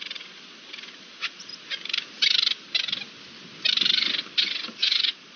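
Partridge calling: a run of short, harsh rasping calls at irregular spacing, the longest about half a second, over a steady outdoor hiss.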